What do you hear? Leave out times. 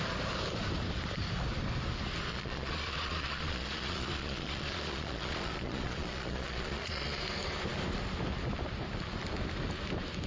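Wind buffeting a motorcycle rider's camera microphone while riding an automatic scooter: a steady, heavy rumble with faint riding noise underneath and a few scattered small ticks.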